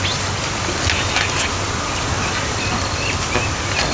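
Duck eggs clicking together in a woven bamboo basket: one sharp click about a second in as an egg is set down among the others, with a few lighter ticks. Faint bird chirps in the background.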